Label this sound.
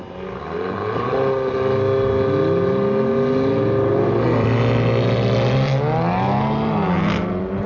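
race car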